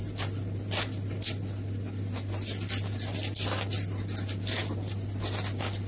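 Light, irregular plastic clicks and crinkles from a small plastic toy egg capsule and its wrapper being handled, over a steady low hum.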